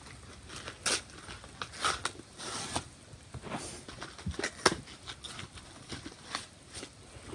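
Plastic packaging handled at close range, likely a pack of press-on nails: irregular crinkles, crackles and small clicks.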